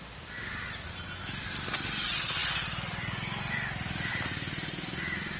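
A motor vehicle's engine running steadily, its low pulsing sound swelling about one and a half seconds in and holding, with a short click and a hiss at about the same moment.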